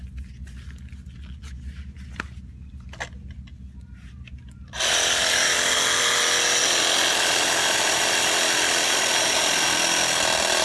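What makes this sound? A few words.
reciprocating saw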